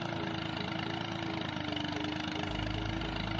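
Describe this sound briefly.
An engine or motor running steadily with a steady hum.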